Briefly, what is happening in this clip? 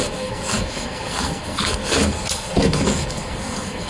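Lightly dampened microfibre cloth rubbed over a car's painted plastic bumper in the number-plate recess: a run of short, faint scrubbing strokes.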